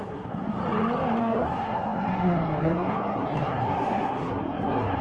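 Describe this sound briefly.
A Chevrolet Camaro and another car drifting on a track: engines revving up and down again and again under a continuous screech of sliding tyres.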